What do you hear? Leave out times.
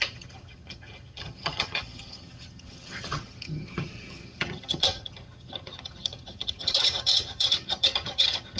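Power drill-driver driving screws into the underside of a mirror cabinet: scattered knocks and clicks of handling.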